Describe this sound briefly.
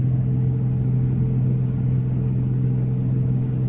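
Light aircraft's engine and propeller running steadily, heard from inside the cabin as a loud, even low drone.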